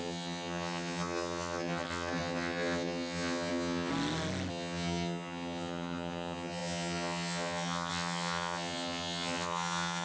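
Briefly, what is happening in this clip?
Several demolition-derby cars' engines revving at once, their overlapping notes rising and falling in pitch as the cars accelerate and back off.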